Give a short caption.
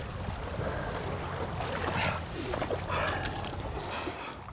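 Steady low rush of surf and wind at the water's edge.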